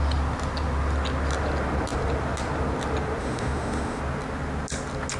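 Close-miked eating sounds: scattered soft clicks and ticks of chewing and of a fork picking at a whole fried mojarra, with a sharper click and a second one about five seconds in, over a low steady hum.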